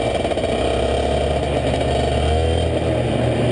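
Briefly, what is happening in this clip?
Racing kart's two-stroke engine heard onboard while lapping, its pitch falling and climbing again and again as the driver lifts off into corners and accelerates out of them.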